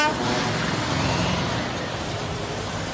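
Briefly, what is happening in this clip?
Scania container truck running as it passes.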